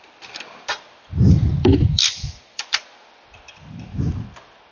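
Scattered sharp clicks and light metallic taps, with a couple of duller low knocks, as an AC refrigerant line fitted with new O-rings is worked by hand into its fitting at the condenser.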